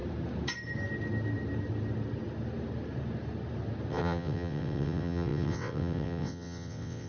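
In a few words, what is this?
arc welding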